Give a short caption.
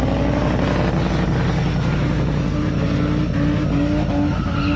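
Modified burnout car engines running loudly.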